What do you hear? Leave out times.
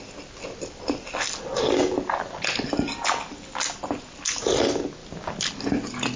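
A person chewing and smacking on tender boiled beef rib meat eaten by hand, a run of irregular mouth clicks and smacks.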